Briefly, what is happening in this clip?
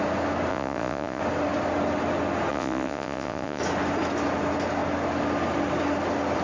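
Inside a city bus cruising at highway speed: steady engine and road noise with a constant low drone, broken by a few short clicks from the cabin.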